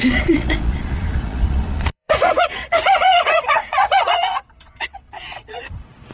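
A person giggling in a high, squeaky voice for about two seconds in the middle, the pitch rising and falling in quick waves. Before it, a low rumble that cuts off suddenly.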